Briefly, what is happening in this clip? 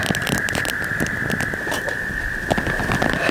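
Twigs crackling and popping as they burn in a small stainless-steel folding wood stove.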